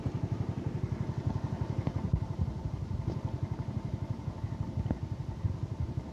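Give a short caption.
Stationary engine driving a tubewell pump, running steadily with a fast, even chugging beat. A few sharp knocks sound over it.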